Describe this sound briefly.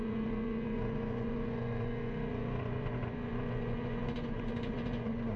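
MG Metro race car's four-cylinder A-series engine heard from inside the cabin, held mostly at high revs under racing load.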